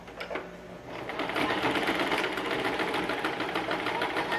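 Domestic electric sewing machine stitching through a woven cotton-cord veil, running at a fast, even stitch rate. A few clicks come first, and the machine starts up about a second in.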